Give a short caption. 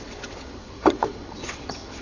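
Brick axe chipping old lime mortar off a reclaimed Victorian glazed brick held in the hand.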